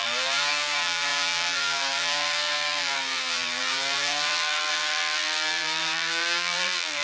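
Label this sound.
chainsaw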